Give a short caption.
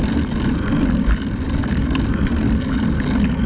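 Loud, steady wind rush buffeting the microphone of a handlebar-mounted camera on a moving road bike, mixed with the rumble of riding on asphalt.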